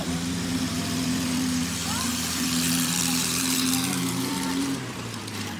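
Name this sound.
car engine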